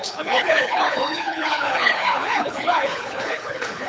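Several people talking over one another in lively chatter, with voices overlapping throughout.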